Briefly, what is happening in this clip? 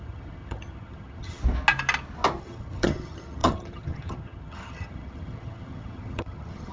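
Stainless-steel manual yogurt filling machine working with glass jars: sharp metallic clicks and clacks, often two or three in quick succession, as jars are pressed against the actuating plate and filled. A steady low hum runs underneath.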